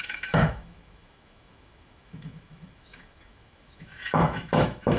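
Wooden snap mousetrap struck with a stick to spring it: a single sharp knock about half a second in, then three hard clacks in quick succession near the end.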